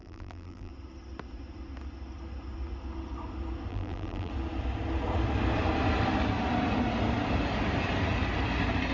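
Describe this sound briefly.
Indian express passenger train passing close at speed on electrified track.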